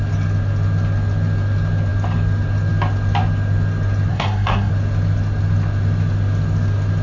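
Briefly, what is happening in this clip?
Chili paste and palm sugar quietly sizzling and bubbling in oil in a nonstick wok, over a steady low hum, with a few light clicks of a metal spatula against the pan.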